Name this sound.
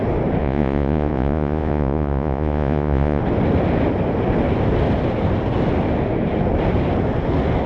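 wind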